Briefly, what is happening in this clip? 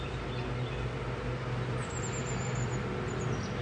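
A steady low mechanical hum under outdoor background noise, with a few short high bird chirps over it.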